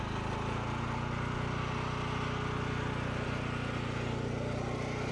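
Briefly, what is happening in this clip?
Portable generator engine running steadily.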